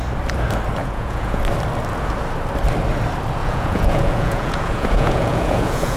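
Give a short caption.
Longboard wheels rolling over a rough dirt-and-gravel footpath, a steady rumble with road traffic running alongside.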